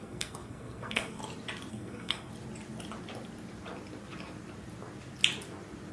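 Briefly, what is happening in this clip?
Close-miked eating of a soft tortilla wrap: scattered wet chewing and lip-smacking clicks.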